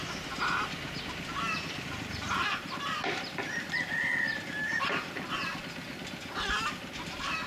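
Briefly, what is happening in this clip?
Chickens clucking.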